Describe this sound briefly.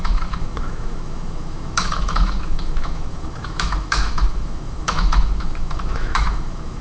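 Typing on a computer keyboard in about five short bursts of keystrokes, each burst with a low thud underneath.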